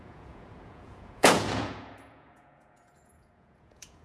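A single rifle shot about one and a half seconds in, echoing and fading over about a second in the concrete range. A short, sharp tick follows near the end.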